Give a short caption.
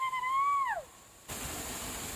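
A man blowing a hand whistle through cupped hands.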